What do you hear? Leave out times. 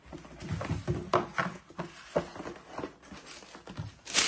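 Cardboard shoe box being handled and its lid worked off: a run of light knocks and scrapes.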